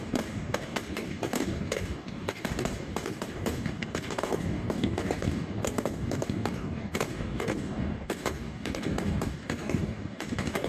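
Fireworks display: a rapid, continuous barrage of aerial shell bursts and crackling, several sharp bangs a second over a low rumble.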